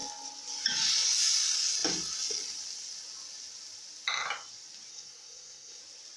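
Chicken and vegetables frying in hot oil in a steel pan: a surge of high sizzle about half a second in that slowly dies down. A metal slotted spoon scrapes and knocks against the pan twice while stirring.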